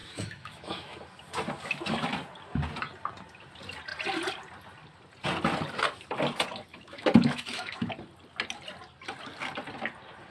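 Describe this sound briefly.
Water splashing and sloshing in irregular bursts, mixed with sharp knocks.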